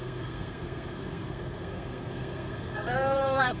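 Steady low rumble of a car's engine and tyres heard inside the cabin while driving. A woman's drawn-out greeting comes in near the end.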